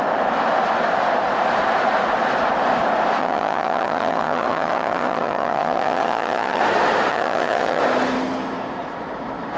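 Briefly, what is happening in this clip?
Steady road noise of a vehicle at highway speed: tyre roar on asphalt and rushing wind.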